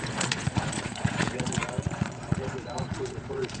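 Young filly galloping on arena dirt, hoofbeats coming as a rapid string of dull thuds. People's voices call out over them, and near the end a voice reads out a time.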